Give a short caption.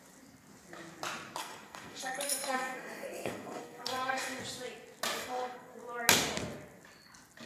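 Young children's voices making sounds without clear words.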